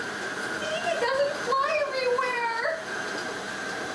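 Electric tilt-head stand mixer running at its low starting speed with a steady motor whine, mixing wet meatloaf mixture in its bowl. From about a second in to about three seconds, a high voice wavering in pitch sounds over it.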